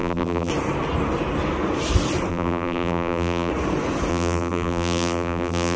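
Steady low rumble of background noise, with a few short hissing swishes about one and a half seconds in and twice near the end.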